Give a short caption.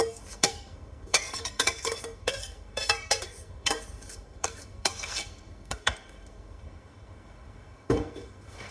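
A metal spoon scraping and knocking against cooking pots while spooning cooked rice into an Instant Pot.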